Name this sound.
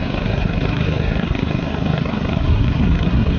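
lawn mower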